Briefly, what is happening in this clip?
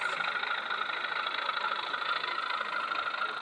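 Model Class 37 diesel locomotive 37114 running.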